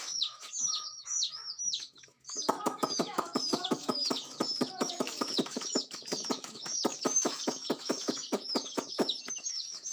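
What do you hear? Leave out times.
A crowd of young domestic chicks peeping continuously.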